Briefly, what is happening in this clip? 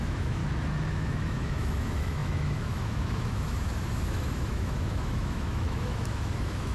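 Steady road traffic noise, with a continuous low rumble of passing vehicles.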